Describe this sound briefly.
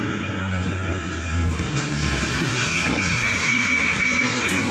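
Metro train decelerating into a station, heard from inside the car.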